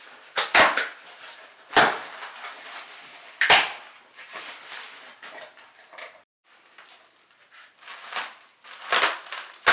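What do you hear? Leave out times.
A cardboard shipping box being torn open by hand: packing tape ripped off and the flaps pulled back, irregular scraping and rustling of cardboard with several sharp, loud tearing snaps.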